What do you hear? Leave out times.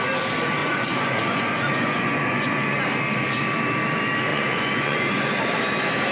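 Jet airliner engines at takeoff power, heard from the passenger cabin.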